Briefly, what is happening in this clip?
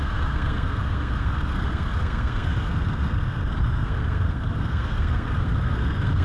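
Wind buffeting an action camera's microphone while hanging from a parasail high above the sea.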